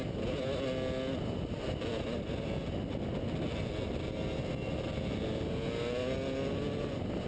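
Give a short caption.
Dirt bike engine running hard, the pitch climbing and dropping with each gear change, over a steady rush of wind.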